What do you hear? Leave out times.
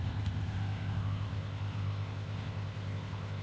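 Agcostar 8360 tractor's Cummins 14-litre diesel running steadily under load while pulling a vertical tillage tool, a constant low drone.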